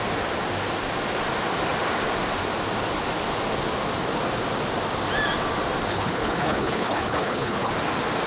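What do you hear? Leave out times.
Steady wash of ocean surf breaking and running up the beach.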